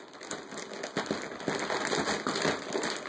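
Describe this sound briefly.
Crinkling and rustling of an empty plastic dog food bag as a dog moves about inside it, nearly continuous.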